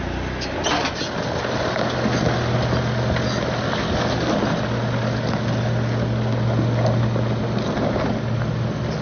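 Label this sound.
jeep engine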